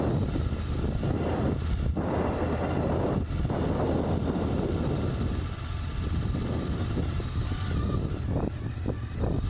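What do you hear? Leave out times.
Honda VFR Interceptor motorcycle's V4 engine running as the bike rolls slowly over grass.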